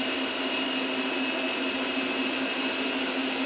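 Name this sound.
stand mixer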